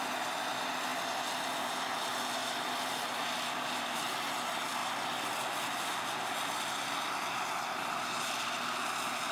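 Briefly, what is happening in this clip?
CLAAS self-propelled forage harvester chopping maize under load, with its engine, cutter head and blower running as a loud, steady mechanical drone with a high whine. The chopped crop is blown out through the spout into a trailer.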